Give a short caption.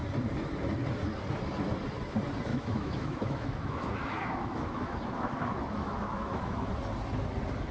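Street traffic noise: a steady rumble of passing cars and engines, with faint voices in the background.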